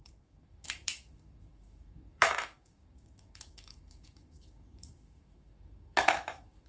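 Handling noise from unwrapping a red charging cable and the cardboard box packaging: two light clicks about half a second in, then two short scraping rustles, one under two and a half seconds in and one near the end.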